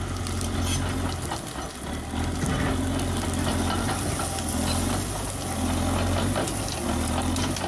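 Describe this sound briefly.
Diesel engine of a crawler bulldozer working, its low hum rising and falling with load, with clanking and knocking from the tracks and blade as it pushes through brush.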